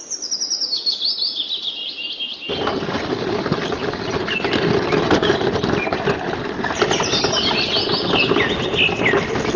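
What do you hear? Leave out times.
Birds chirping and calling.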